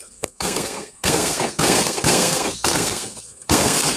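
Banana plant's leaves and dry leaf sheaths rustling and crackling in short bursts, about two a second, as the trunk is pushed and shaken by hand, with one sharp snap near the start.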